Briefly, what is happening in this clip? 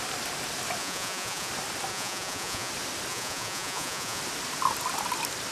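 Steady hiss of a gas camping stove burning under a metal pot of water.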